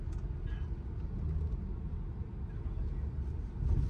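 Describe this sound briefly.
Car being driven slowly: a steady low engine and road rumble, with a few faint clicks.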